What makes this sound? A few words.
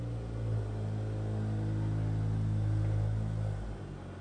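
car engine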